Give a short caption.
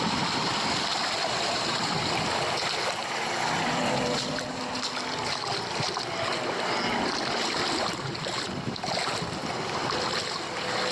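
Floodwater sloshing and splashing at a leaf-blocked roadside drain, with scattered knocks and scrapes and wind buffeting the microphone.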